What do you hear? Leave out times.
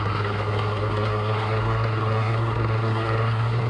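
Predator 420cc 13 hp single-cylinder engine of a longtail mud motor running steadily and loudly.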